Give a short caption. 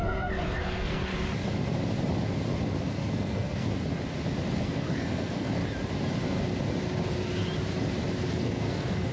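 Wind buffeting the microphone over the churning water of a motorboat's wake, with the boat's engine running steadily underneath.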